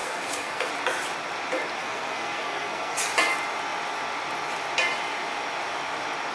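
Squid cooking in a stainless steel pan with a steady hiss, while a wooden spatula stirs it, knocking and scraping against the pan about six times, loudest about three seconds in.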